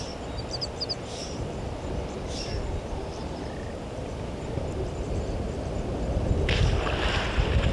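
Water splashing and sloshing as a hippo moves about in the dam, louder from about six seconds in. A few brief high chirps come about half a second in.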